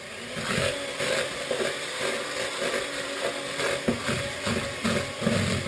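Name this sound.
hand mixer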